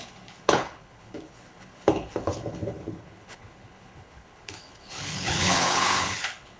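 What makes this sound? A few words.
cordless drill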